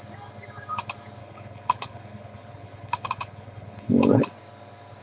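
Computer mouse buttons clicking, mostly in quick pairs and short runs about once a second. A brief hum of a voice about four seconds in.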